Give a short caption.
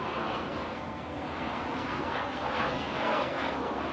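Airplane passing overhead.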